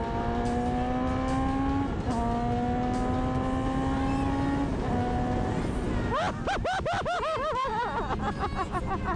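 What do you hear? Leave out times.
BMW S1000RR inline-four engine accelerating hard, its note climbing steadily.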